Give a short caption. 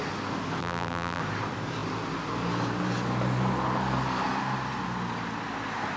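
Rainbow lorikeets giving short, high screeching chirps, many in quick succession through the first two-thirds, over steady urban traffic noise.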